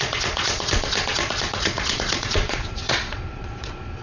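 A deck of tarot cards being shuffled hand to hand, the cards clicking against each other about ten times a second. The clicking fades out about three seconds in and ends with one sharper snap.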